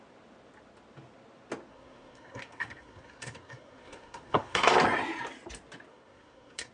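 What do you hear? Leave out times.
Irregular small clicks, taps and scrapes of hands and a screwdriver working wire through the connector of a plastic under-cabinet light fixture.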